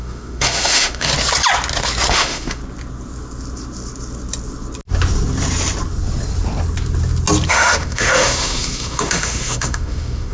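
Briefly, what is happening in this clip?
Kitchen handling sounds.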